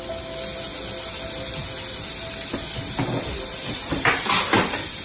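Sliced onions and ginger sizzling in oil in an aluminium wok, a steady hiss. A few sharp knocks come close together about four and a half seconds in.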